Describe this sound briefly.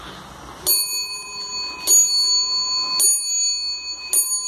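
Wuba rooster wall clock striking the hour.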